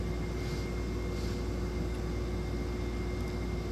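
Steady background hum and hiss with a faint constant tone, unchanging throughout.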